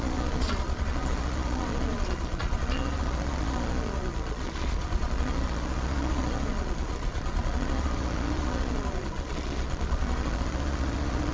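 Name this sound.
excavator engine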